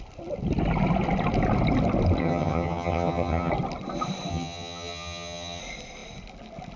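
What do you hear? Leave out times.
Water rushing and bubbling, as heard by an underwater camera, in several cut-together clips.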